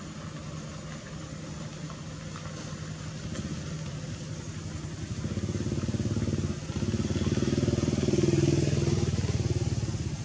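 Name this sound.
engine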